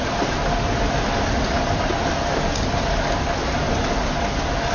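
Steady rain with scattered sharper drop ticks, over a low rumble and a steady mid-pitched hum.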